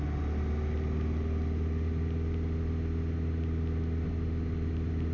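Single-engine piston aircraft engine and propeller at full takeoff power on the takeoff roll, a steady drone heard inside the cockpit.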